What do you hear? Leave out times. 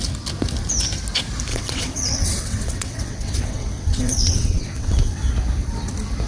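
Outdoor ambience: three short, high, falling chirps, scattered light clicks and a steady low rumble.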